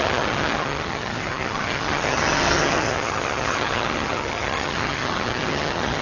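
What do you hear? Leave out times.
Small Mediterranean waves breaking and washing up a sandy shore.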